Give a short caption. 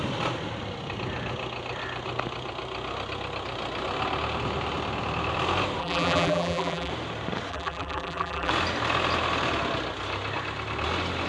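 Belarus tractor's diesel engine running under load while dragging a rear levelling blade through flooded, muddy ground, with water churning around the tyres.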